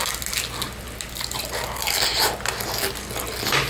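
Biting into and chewing a fried chicken drumstick coated in a hard, glassy tanghulu sugar shell: a run of irregular sharp crunches and cracks as the candy crust breaks.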